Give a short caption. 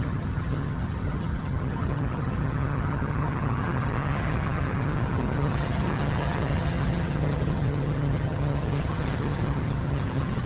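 Low, steady rumble of ship and tugboat engines with wind noise on the microphone.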